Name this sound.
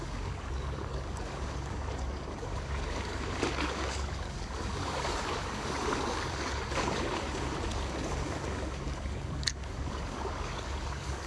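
sea waves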